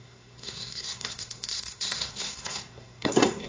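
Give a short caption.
Art glass being cut and handled on a work table.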